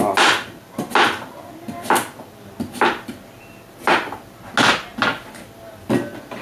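Knife chopping through pumpkin onto a tabletop: about ten sharp, irregular cuts, roughly one every half second to second.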